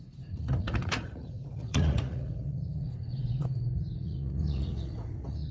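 Hinged wooden vent flap on a chicken coop being unlatched and swung open by hand, the metal latch clicking, with two sharp knocks of wood on the frame about one and two seconds in. A low steady hum runs underneath from about half a second in.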